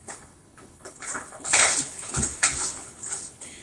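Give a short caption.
Scattered light clicks and taps from a plastic slime-maker toy being cranked and handled.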